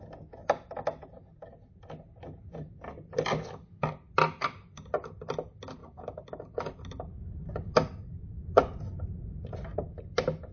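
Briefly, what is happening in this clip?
Irregular clicks, taps and knocks of a Torx driver and fingers working on the hard plastic of a xenon headlight housing as the igniter's screws are undone.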